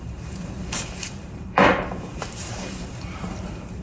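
A single sharp knock about two seconds in, with a few faint clicks around it: hand tools and parts being handled at a workbench vise.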